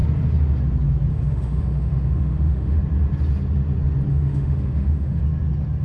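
Scania L94UB bus under way, heard from inside the passenger saloon: its five-cylinder diesel engine and ZF Ecomat automatic gearbox running as a steady low drone while the bus drives along.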